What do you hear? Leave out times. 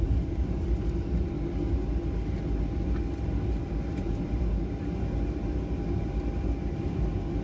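Cabin noise of a Boeing 737-700 taxiing: its CFM56-7 engines running at low taxi thrust with a steady low rumble and a thin steady whine, and the airliner rolling over the taxiway.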